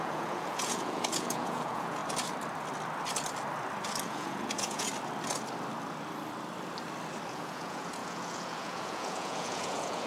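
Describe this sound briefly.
Steady city traffic noise.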